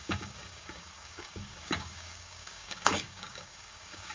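Corned beef frying in hot oil, sizzling softly as it is stirred. The stirring utensil knocks against the cooking vessel four times, loudest about three seconds in.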